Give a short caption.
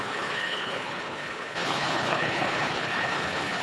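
Jet airliners landing.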